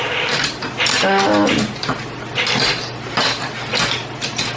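A few light clicks and taps of small objects, watercolour supplies, being handled on a table. There is a brief hummed vocal sound about a second in.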